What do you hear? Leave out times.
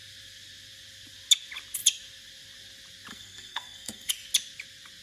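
Baby monkey sucking on a baby bottle's rubber teat.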